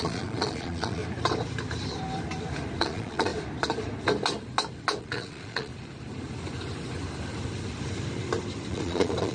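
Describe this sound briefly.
A metal ladle clanking and scraping against a wok while rice vermicelli is stir-fried, in quick runs of strikes, over the steady roar of a gas wok burner.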